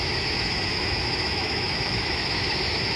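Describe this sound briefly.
Steady chorus of insects, crickets among them, making a continuous high-pitched ringing over a low background hiss.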